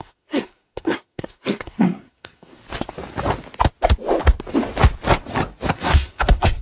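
A hand patting and tussling with a kitten on bedding: fabric rustling and soft thumps. It comes in short separate bursts at first and gets busier from about three seconds in.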